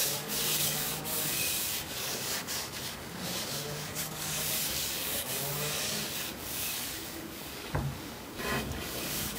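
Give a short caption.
Hand sanding: sandpaper rubbed back and forth in repeated strokes, a scratchy hiss that comes and goes.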